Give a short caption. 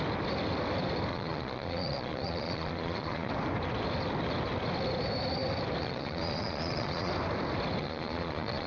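Car driving on a winding road: steady engine and tyre noise, with a thin high-pitched tone that swells and fades.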